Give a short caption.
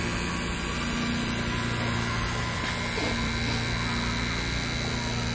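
Steady mechanical hum with a faint hiss from an Aster Union Pacific FEF 4-8-4 live-steam model locomotive as it steams up.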